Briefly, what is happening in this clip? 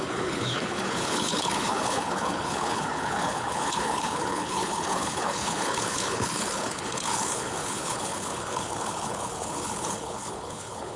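Worx Landroid robot lawnmower running over grass.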